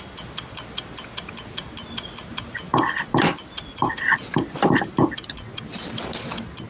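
A countdown clock ticking evenly, several ticks a second, timing a quiz answer period. A few brief faint sounds come about halfway through.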